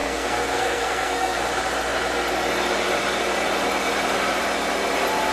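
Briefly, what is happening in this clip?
CNC-converted wood lathe running steadily, its electric motor and spindle giving a constant hum with several steady tones over a machine rush.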